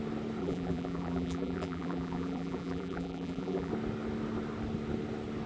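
Steady motor hum with a constant low tone, and a few faint light clicks about one and a half seconds in, from metal parts being handled.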